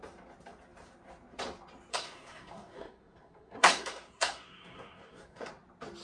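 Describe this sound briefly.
Irregular clicks and knocks from hands working on an ARRMA Notorious 6S 1/8-scale RC truck.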